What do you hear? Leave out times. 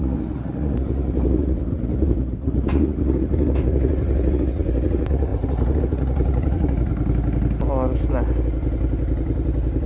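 Ducati Scrambler's air-cooled L-twin engine idling steadily in an underground parking garage.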